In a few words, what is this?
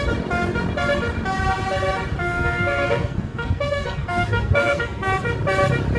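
bus horn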